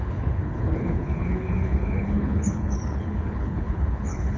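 Steady low rumble of road traffic, with a small bird giving short high chirps twice, about two and a half and four seconds in.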